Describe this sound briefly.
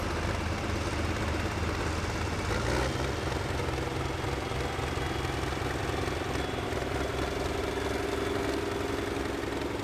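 Farm stock diesel tractor engine running steadily.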